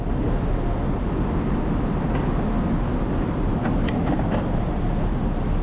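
Steady wind and tyre noise on a bicycle-mounted camera microphone while riding a paved bike path, with a couple of faint clicks about two and four seconds in.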